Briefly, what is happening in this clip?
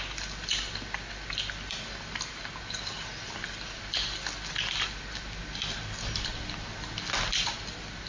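A duck neck being torn apart by hand and chewed close to the microphone: irregular sharp clicks and crackles of meat and bone over a faint steady hum.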